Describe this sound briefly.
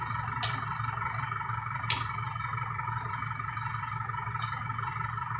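A tractor engine running loud.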